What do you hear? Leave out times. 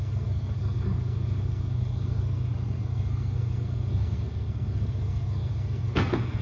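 A steady low rumble.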